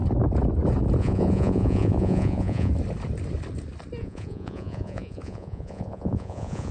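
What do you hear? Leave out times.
Wind buffeting the microphone over a horse's hooves splashing through shallow water at a canter.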